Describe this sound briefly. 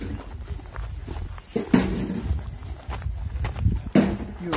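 People's voices talking in short snatches while walking, with footsteps on a dirt and gravel track.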